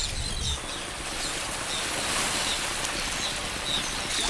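Outdoor lakeside ambience: a steady rush of noise with a low rumble underneath, and faint short high bird chirps now and then.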